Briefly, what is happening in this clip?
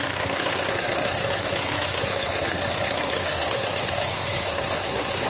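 Banger race car's carburettored engine idling steadily, freshly started.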